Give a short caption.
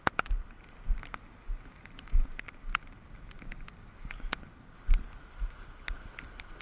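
Surf breaking and washing around shoreline boulders, with wind buffeting the microphone in low thumps and scattered sharp clicks and taps.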